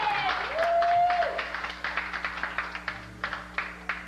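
Club audience applauding, with a couple of long shouted cheers in the first two seconds; the clapping thins to a few scattered claps in the second half. A steady low hum from the sound system runs underneath.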